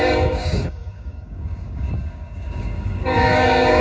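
A freight locomotive's air horn sounds a steady chord that cuts off about a second in and starts again near the end, over the continuous low rumble of loaded freight cars rolling past on the rails.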